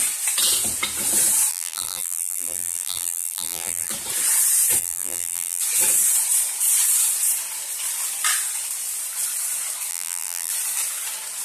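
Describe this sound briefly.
Stir-frying in a stainless steel wok: a spatula clanks and scrapes against the pan many times over a steady high sizzle.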